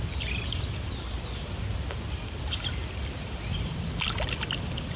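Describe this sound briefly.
A big tamba, a pacu-type pond fish, breaking the surface to gulp a floating bread roll.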